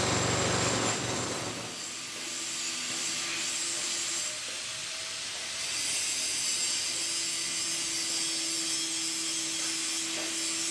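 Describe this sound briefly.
Electric angle grinder cutting through steel rod, a continuous grinding whine whose tone shifts as the disc bites and eases, fuller and heavier in the later part.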